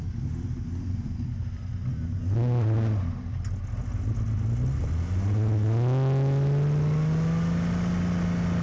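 A ute's engine idling, blipped once about two seconds in, then revved up from about five seconds in and held at high revs as the rear wheels spin on dirt in a burnout.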